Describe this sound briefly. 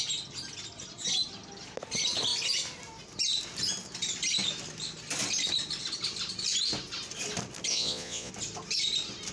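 A crowd of small cage birds chirping continuously in an aviary, many rapid high chirps overlapping, with scattered short clicks and knocks.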